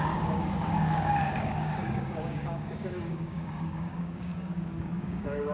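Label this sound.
race cars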